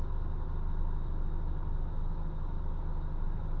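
Heavy truck's diesel engine running steadily, heard from inside the cab as a constant low drone.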